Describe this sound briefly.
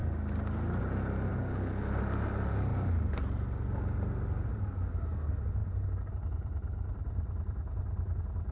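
ATV engine running.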